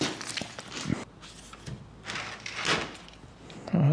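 Scattered light clicks and rustles of a plastic splinter guard strip being handled and pressed onto an aluminium guide rail, the loudest about three seconds in.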